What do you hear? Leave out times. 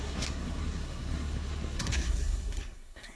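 Nissan 240SX's KA24DE inline-four engine idling steadily while the cooling system is bled of air after a coolant flush.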